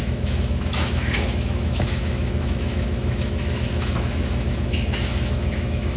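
A steady low mechanical hum, holding several constant pitches, with a few faint taps and rustles about one, two and five seconds in.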